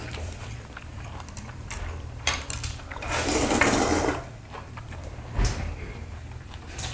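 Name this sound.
noodle slurping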